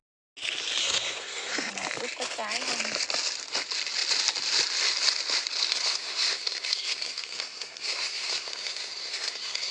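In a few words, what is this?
dry leaves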